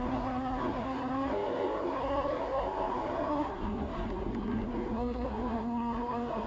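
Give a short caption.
Spec Boxster race car's flat-six engine at full throttle, heard from inside the cabin, its pitch climbing steadily as the car gathers speed.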